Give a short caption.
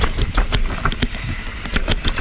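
Mountain bike riding fast down a dirt and gravel downhill trail.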